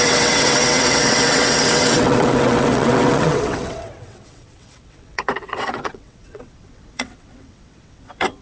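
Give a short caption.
A workshop power tool running steadily with a whine.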